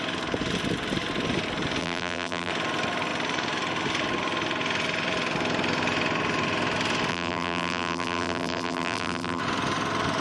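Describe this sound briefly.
Two-wheel walking tractor's single-cylinder diesel engine running under load as it churns through mud pulling a trailer.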